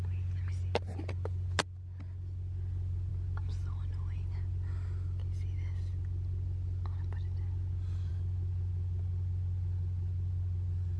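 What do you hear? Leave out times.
Steady low hum of a car idling, heard from inside the cabin.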